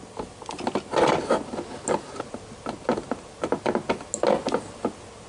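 Small spoon stirring melted chocolate in a miniature ceramic saucepan, ticking and scraping against the pot, with two louder scrapes; the clicks stop shortly before the end.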